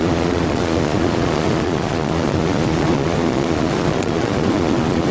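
Escalator running under a rider, heard as a steady, even rumble with no distinct rhythm. There is one faint click about four seconds in.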